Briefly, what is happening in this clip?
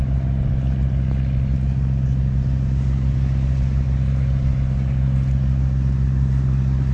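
Engine droning steadily at an even speed, a constant low hum with no change in pitch or loudness.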